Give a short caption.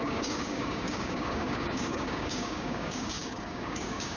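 CC201-class diesel-electric locomotive (GE U18C) running close by. Its engine gives a loud steady drone, mixed with irregular metallic clicks and clacks.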